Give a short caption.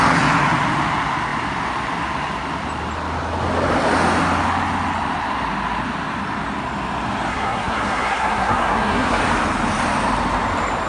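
Road traffic passing close by: cars and a van drive past one after another, their tyre and engine noise swelling as each approaches and fading as it goes.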